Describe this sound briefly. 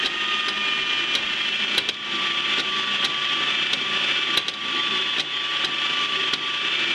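Portable bandsaw with a 3/4-inch, 18-tooth blade running at slow speed, cutting through a stainless steel plate under its own feed: a steady motor and blade whine over a cutting hiss.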